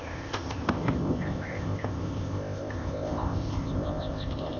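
Outdoor field ambience: a steady low hum with faint bird chirps and a few light clicks.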